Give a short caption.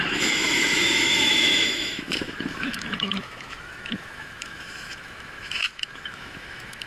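Diver breathing underwater through a scuba regulator.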